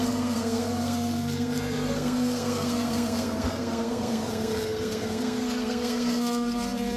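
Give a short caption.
Historic sports-prototype race cars passing at speed one after another, their racing engines at high revs, with the engine note bending and sliding in pitch as each car goes by.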